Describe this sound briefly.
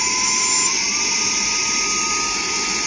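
Cordless handheld car vacuum cleaner's motor running with a high whine, stepping up in pitch as its power is raised to the turbo level.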